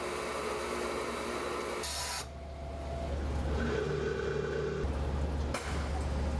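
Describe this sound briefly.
Wilson Tool XSharp punch grinder running its grinding cycle with coolant spraying inside the enclosure.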